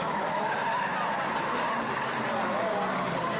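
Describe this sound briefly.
Engines of a pack of saloon stock cars racing together, revving up and down continuously as they lap the track.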